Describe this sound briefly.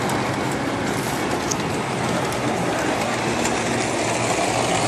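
Electric model trains running on a three-rail layout.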